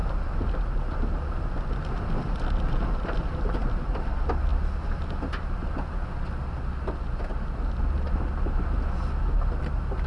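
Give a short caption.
Toyota Tundra pickup driving slowly over a gravel dirt road, heard from inside the cab: a steady low engine drone under rough tyre noise.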